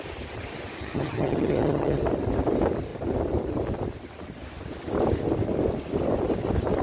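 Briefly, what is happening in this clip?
Gusty onshore wind buffeting the microphone over rough surf washing onto the shore, the rising wind ahead of an approaching hurricane.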